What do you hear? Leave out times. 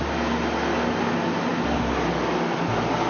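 Taiwan Railways EMU700 electric multiple unit pulling out of a station, its cars rolling past close by.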